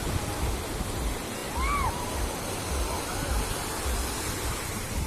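Surf breaking and washing over the shallows in a steady rush, with a couple of brief distant shouts from people on the beach.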